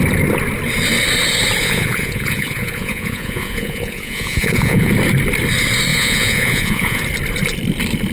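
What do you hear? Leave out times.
Scuba diver breathing through a regulator, heard underwater.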